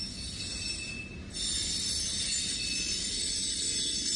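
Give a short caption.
Freight train cars (tank cars and boxcars) rolling past on steel wheels, a steady low rumble of wheels on rail.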